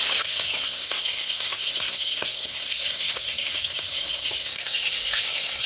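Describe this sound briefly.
Whole short mackerel (pla thu) deep-frying in hot oil in a wok.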